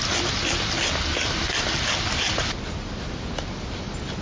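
Wooden hand grinder being twisted to grind salt, a series of short crunching grinds about three a second that stop about two seconds in.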